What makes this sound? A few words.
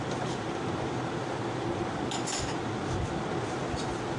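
pot lid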